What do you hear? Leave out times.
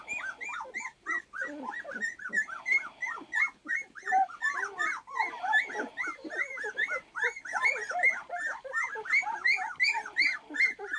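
A litter of two-week-old white golden retriever puppies crying together: many short, high calls overlapping without a break.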